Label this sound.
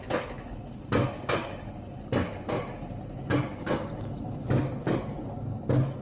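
mountain coaster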